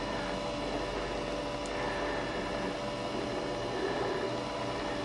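A steady hum and hiss, unchanging throughout.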